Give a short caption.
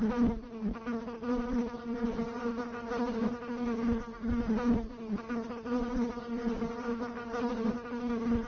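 A fly buzzing in flight: a steady, slightly wavering hum with many overtones.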